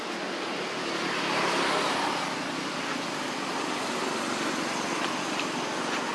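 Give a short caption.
Motor traffic running steadily in the background.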